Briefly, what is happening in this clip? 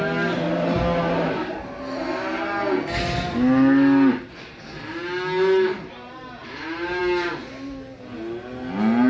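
Several cattle mooing in a stockyard, one long call after another, often overlapping.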